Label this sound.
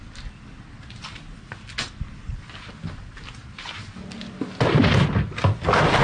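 plastic drawers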